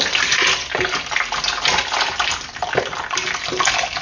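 Hot beef stew being tipped and scraped out of a wok into a slow cooker: wet sloshing and plopping, with uneven scrapes of a wooden spatula against the pan.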